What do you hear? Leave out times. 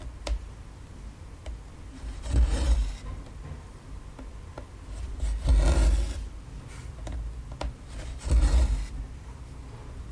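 Cotton embroidery thread pulled through cross-stitch fabric held in a hoop.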